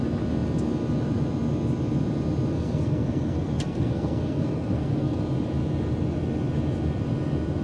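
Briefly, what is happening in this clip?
Steady jet airliner noise from a Boeing 737-900ER's CFM56-7B turbofans and the airflow. It is a dense, even rumble with a few steady tones running through it.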